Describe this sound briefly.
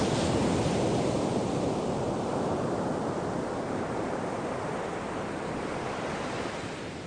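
Atlantic Ocean surf.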